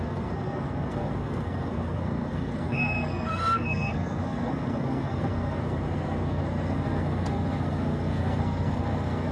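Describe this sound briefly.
Detroit Diesel Series 60 diesel engine of a 2002 MCI D4000 coach, heard from inside the bus, running at a steady speed.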